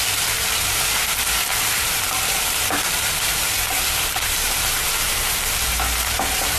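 Chopped onions sizzling in hot oil in a nonstick frying pan, being sautéed toward brown. A wooden spatula stirs them, scraping and tapping the pan now and then.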